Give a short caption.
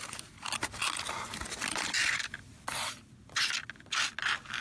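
Cardboard box and clear plastic packaging being handled.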